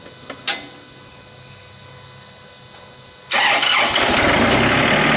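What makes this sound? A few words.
tractor engine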